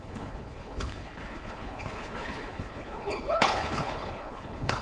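Badminton rally: rackets striking the shuttlecock with sharp cracks, about a second in, loudest about three and a half seconds in, and once more near the end. Shoes squeak on the court just before the loudest hit.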